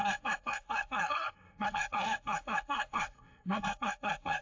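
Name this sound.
goose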